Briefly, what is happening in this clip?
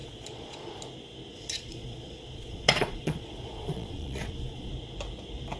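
Small metallic clicks and taps from a precision screwdriver working tiny screws on a phone's motherboard and frame, with tweezers handling the board.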